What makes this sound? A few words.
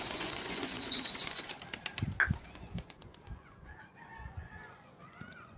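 pigeons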